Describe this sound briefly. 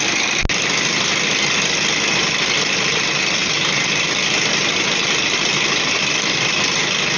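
Miniature model Stirling engine running steadily at speed: a continuous, high-pitched mechanical whirr from its spinning flywheel and reciprocating pistons.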